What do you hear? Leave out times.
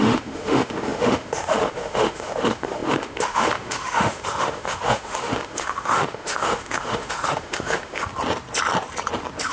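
Foam ice being bitten and chewed right at a clip-on microphone, giving a continuous run of crisp crunches and fine crackles.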